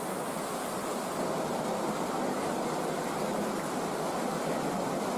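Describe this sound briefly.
A stream of water rushing steadily through a cave.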